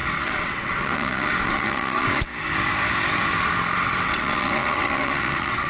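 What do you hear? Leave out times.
Dirt bike engine idling.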